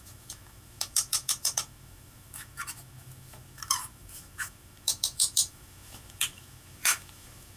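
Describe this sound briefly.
A small metal spatula scrapes crumbled pressed eyeshadow out of its plastic pan, giving a fast run of fine scratchy ticks. Clusters of sharp clicks and taps follow as the pan and tools knock against the dish.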